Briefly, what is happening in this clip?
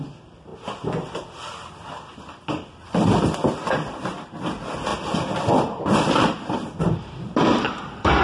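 Old horsehair plaster being pried off wooden lath.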